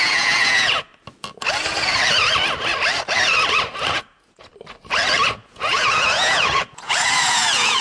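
Cheap Hi-Spec 18-volt cordless drill boring a 1-inch spade bit into wood. It runs steadily for about a second, then stops and starts in several short bursts, its whine sagging and rising as the motor bogs down. The drill does not have enough power to drive the bit, and its gearbox gives a rough sound that the owner calls "not a nice sound inside of that drill".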